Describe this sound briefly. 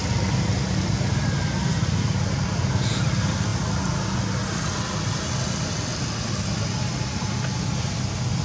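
Steady low rumble of road traffic and outdoor background noise.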